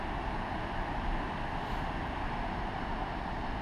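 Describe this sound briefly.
Alexandra Falls, a large waterfall, giving a loud, steady rush of falling water.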